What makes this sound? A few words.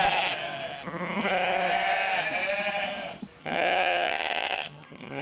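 sheep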